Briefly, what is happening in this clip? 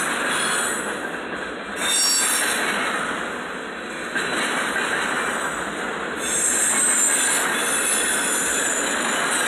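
Freight cars of a Canadian National train rolling steadily past at close range, a loud continuous rumble and rattle of wheels on rail, with thin high wheel squeal coming and going.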